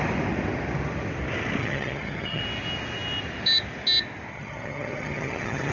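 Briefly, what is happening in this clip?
Empty goods wagons of a freight train rolling past: a steady rattling rumble of wheels on the track.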